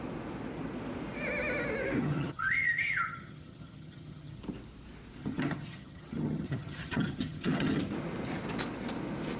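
Two animal calls with a wavering pitch in the first few seconds, then scattered knocks and clatter.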